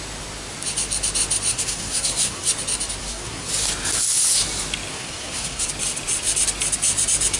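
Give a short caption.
Stampin' Blends alcohol marker tip rubbing on cardstock: faint, quick scratchy strokes while small areas are coloured in.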